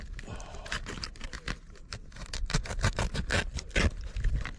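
Utility knife cutting through a pleated ridge roll flashing strip: a run of short, sharp scraping and crinkling strokes.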